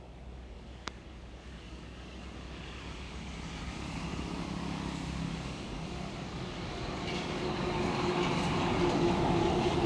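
A truck approaching on the road, its engine and tyre noise growing steadily louder over several seconds, with a steady engine hum as it draws close near the end. A brief click about a second in.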